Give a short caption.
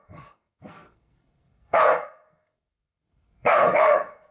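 Dog barking in clusters of two or three short barks, with quiet pauses between the clusters.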